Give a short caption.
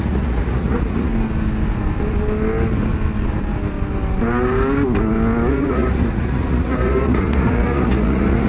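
Kawasaki Ninja 1000's inline-four engine at highway speed, revving up and easing off several times as the rider accelerates and backs off. Heavy wind noise on the helmet microphone runs under it.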